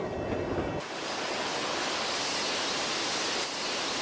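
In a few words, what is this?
evacuation slide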